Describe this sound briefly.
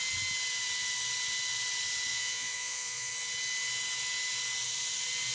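Ryobi belt sander running at full speed against an MDF panel, a steady high whine over the hiss of the belt on the wood.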